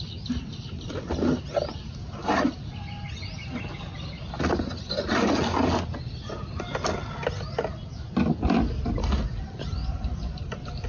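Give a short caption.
Screwdriver and hands working on the dirt-caked plastic case of an old portable transistor radio: scattered clicks, scrapes and knocks.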